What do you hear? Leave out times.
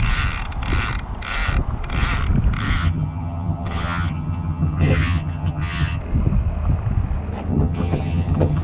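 Conventional fishing reel ratcheting in short bursts, about a dozen of them spaced irregularly.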